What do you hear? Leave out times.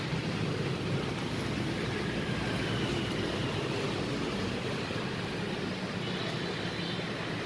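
Steady road traffic noise.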